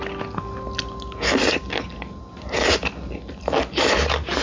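Close-miked eating: noodles slurped, then food bitten and chewed, in several short noisy bursts about a second apart, the loudest about one and a half seconds in.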